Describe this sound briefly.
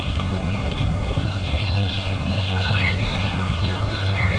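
Many birds chirping and calling at once, a continuous chorus of short, overlapping chirps and whistled notes, over a low steady rumble.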